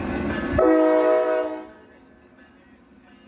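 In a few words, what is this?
train horn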